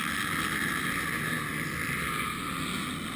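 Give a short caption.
KTM SX125 two-stroke dirt bike engine running at low revs while the bike is ridden slowly, heard through a helmet-mounted camera.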